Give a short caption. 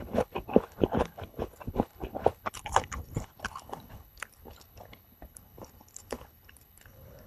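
Close-up eating sounds of crispy fried chicken.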